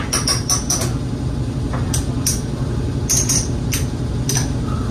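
Casino chips clicking and clacking against each other as they are handled, a dozen or so sharp, irregular clicks that come thickest in the first second, over a low steady room hum.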